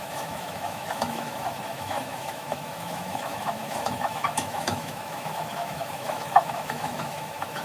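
A plastic spatula stirring a wet mix of shredded vegetables and spices in a stainless steel stockpot, with soft scrapes and scattered light clicks against the pot. The sharpest click comes near the end.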